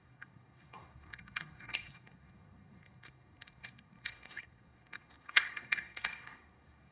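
Sharp plastic clicks and sticky, crackly popping as an elephant-shaped plastic slime case is handled and opened and yellow glitter slime is squeezed and pulled out of it with the fingers. The loudest cluster of crackles comes near the end, as the slime comes free.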